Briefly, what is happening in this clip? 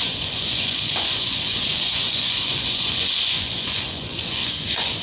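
Ground coconut, tomato and green chilli paste sizzling in a hot oiled pan while a spatula stirs and scrapes it, with sharp taps of the spatula against the pan.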